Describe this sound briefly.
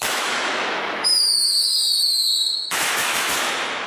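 Small consumer fireworks going off in a concrete underpass.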